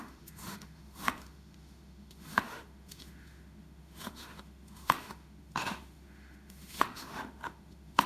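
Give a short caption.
Kitchen knife dicing tomatoes on a plastic cutting board.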